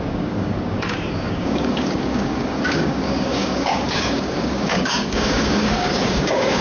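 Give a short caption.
Restaurant kitchen clatter over a steady background rush: scattered clinks and knocks of utensils, a metal strainer and ceramic bowls as noodle bowls are plated.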